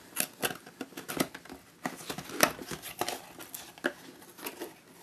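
Cardboard CPU-cooler box being opened by hand: irregular scrapes, taps and crinkles as the flaps are worked and the white inner carton slides out of its printed sleeve, with one sharper snap about two and a half seconds in.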